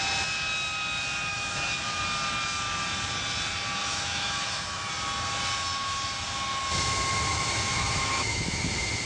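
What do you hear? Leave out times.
Ilyushin Il-76TD's four Soloviev D-30KP turbofans running at taxi power, a steady jet whine over rushing noise.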